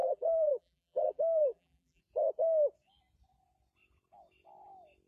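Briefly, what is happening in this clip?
Spotted dove cooing.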